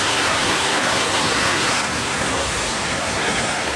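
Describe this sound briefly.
Rushing water from a forest stream and waterfall.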